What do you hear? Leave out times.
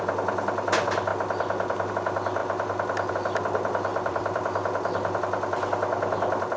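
LG F1222TD direct-drive washing machine running steadily, with a motor whine over a low pump hum.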